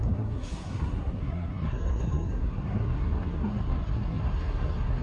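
Steady low rumble of a school bus engine and street traffic close by, with a short hiss about half a second in and a brief thin high squeal around two seconds in.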